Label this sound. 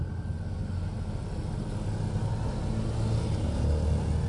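motorcycle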